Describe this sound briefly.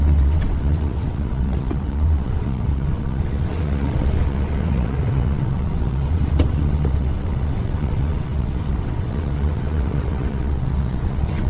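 Steady low rumble of a car's engine and tyres on the road, heard from inside the cabin while driving at a constant speed, with a few faint ticks.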